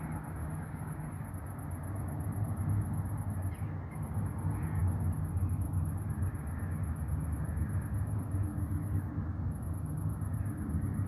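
Outdoor balcony ambience: a steady low rumble like distant traffic, with a thin high-pitched continuous trill that breaks off briefly twice.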